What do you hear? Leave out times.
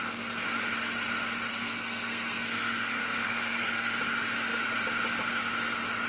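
Hot air rework station blowing a steady rush of air over a graphics card board, with a steady hum beneath it, heating the solder to fit two replacement resistors.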